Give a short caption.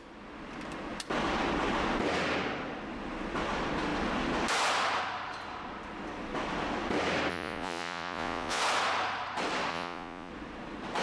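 Pistol gunshots echoing in an indoor range: about twenty sharp cracks at irregular spacing, some in quick pairs, each with a long reverberant tail. Among them is a five-round group of S&B .380 ACP from a Diamondback DB380 pocket pistol, mixed with shots from other lanes.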